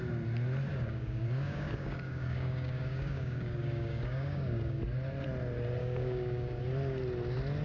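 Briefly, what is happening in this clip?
Ski-Doo Expedition SE snowmobile's 900 ACE Turbo three-cylinder four-stroke engine running under load while riding. Its pitch rises and falls with the throttle.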